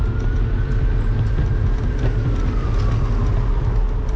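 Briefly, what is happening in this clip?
Emergency vehicle siren wailing, each cycle rising quickly, holding.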